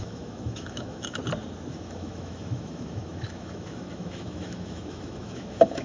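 Light clicks and knocks of hard plastic parts being handled as an ignition coil is pushed into place and its connector worked on, with a cluster of clicks between a half and one and a half seconds in and one sharper knock near the end.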